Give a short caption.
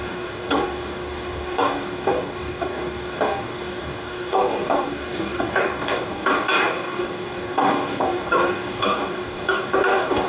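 Camshaft being slid and wiggled through the cam bearings of a small-block Chevy 350 block, giving light, irregular metallic clinks and taps as the lobes and journals touch the bearings. A faint steady hum runs underneath.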